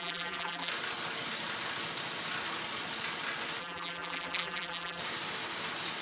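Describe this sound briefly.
An 8 hp diesel engine driving a multipurpose chopper/grinding mill, running steadily at a constant loud level while material is fed into the hopper to be ground into meal.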